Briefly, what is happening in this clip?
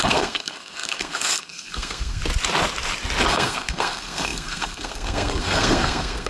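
Redwood boughs and brush rustling and twigs snapping as someone clambers through slash, with irregular cracks, knocks and scrapes throughout.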